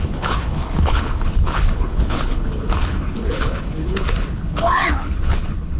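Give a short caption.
Footsteps of a person walking at a steady pace on a sandy dirt path, with faint voices of other people heard now and then.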